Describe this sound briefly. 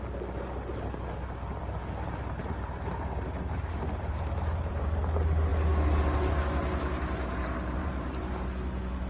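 2013 Volvo MC95C skid steer's diesel engine running steadily as the machine drives and turns.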